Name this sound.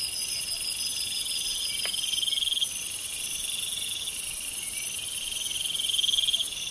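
cricket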